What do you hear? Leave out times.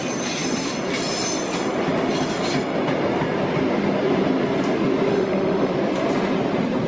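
Heritage Tait electric suburban train running along the track, with wheel and rail noise.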